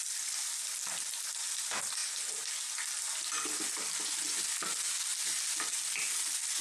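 Onions, garlic and freshly added cubed potatoes sizzling in hot oil in a nonstick wok, with the knocks and scrapes of a wooden spoon stirring them, more frequent in the second half.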